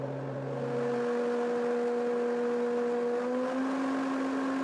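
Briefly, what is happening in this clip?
A few scattered clicks and knocks.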